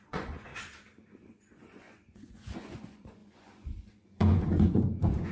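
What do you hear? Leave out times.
A white interior door being handled and opened.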